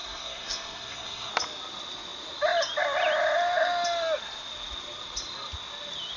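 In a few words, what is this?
rooster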